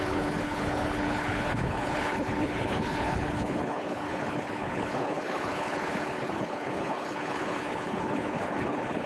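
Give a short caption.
BOSS railcar mover's diesel engine running steadily as the machine travels along the track, with a constant hum and some wind noise on the microphone.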